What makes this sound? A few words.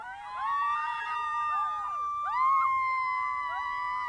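people whooping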